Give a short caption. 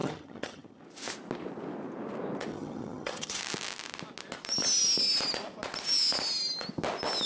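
Fireworks going off in quick succession.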